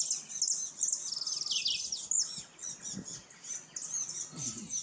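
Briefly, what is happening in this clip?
Saffron finch singing.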